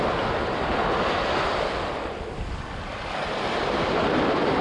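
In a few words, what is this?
sea waves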